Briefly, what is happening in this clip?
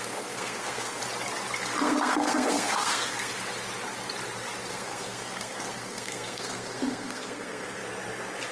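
2004 Crane Plumbing Atlas toilet flushing.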